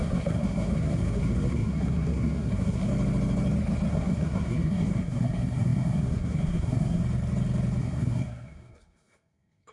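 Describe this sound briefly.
A Harley-Davidson Road Glide Special's V-twin, fitted with a Bassani Road Rage 2-into-1 exhaust and an S&S 475 cam.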